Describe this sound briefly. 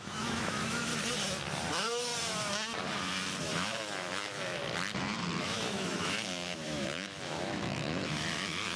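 Several motocross bikes running on a dirt track, their engines revving up and dropping back again and again as the riders accelerate and back off, with the sound of more than one bike overlapping.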